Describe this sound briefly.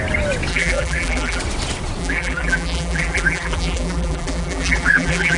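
A flock of European bee-eaters calling, many short repeated chirping calls overlapping.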